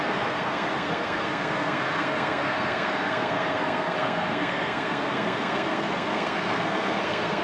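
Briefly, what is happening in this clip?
1941 Axelson 14x30 gearhead engine lathe running steadily under power while turning a long steel bar, its headstock gearing giving a constant mechanical whir.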